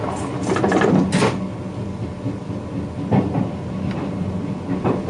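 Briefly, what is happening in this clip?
Inside the cab of a VIRM double-deck electric train: a steady running hum with scattered clicks and knocks.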